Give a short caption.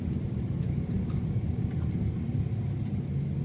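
Several Black Hawk-type military helicopters flying past: a steady low rotor rumble.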